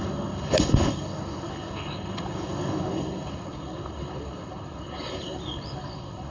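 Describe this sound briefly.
Pitching wedge striking a golf ball.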